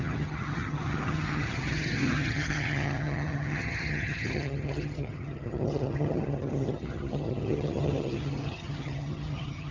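Motocross bike engines racing on the track, their pitch rising and falling as riders open and close the throttle.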